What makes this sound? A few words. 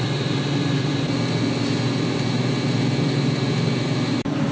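welder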